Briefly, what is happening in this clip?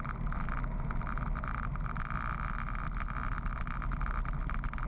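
Honda PC800 motorcycle's V-twin engine running steadily under way, with constant wind and road noise.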